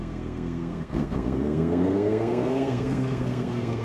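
Tuned Kawasaki Ninja ZX-6R's inline-four engine running steadily, then about a second in revving up sharply for about two seconds before the revs level off and ease back down.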